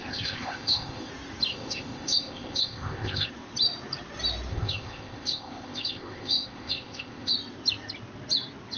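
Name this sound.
bird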